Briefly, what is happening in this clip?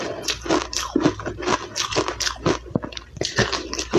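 A person biting and chewing powdery, refrozen crushed ice, with many sharp crunches in quick, irregular succession.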